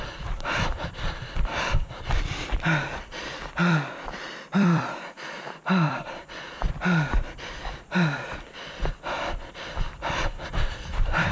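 A runner's hard, voiced out-breaths, each falling in pitch, about one a second through the middle, over a steady patter of running footsteps on dry, needle-covered forest floor.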